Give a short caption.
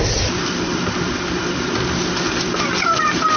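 Meatloaf-stuffed bell pepper rings sizzling steadily in a hot frying pan as they are set in, with a few light clicks of a spatula against the pan.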